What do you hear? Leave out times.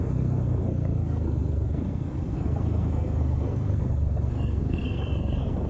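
Motorcycle engine running steadily at low speed in slow traffic, with wind noise on the helmet-mounted microphone.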